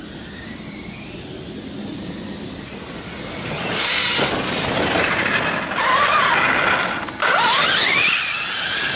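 1/8-scale RC monster truck's electric motor whining and rising in pitch as it accelerates, with its tyres scrabbling over sand and gravel. It grows loud about halfway through and jumps suddenly louder about seven seconds in.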